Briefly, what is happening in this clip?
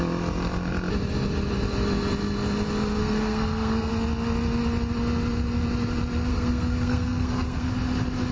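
2002 Suzuki GSX-R 600's inline-four engine running under way, heard over heavy wind rush.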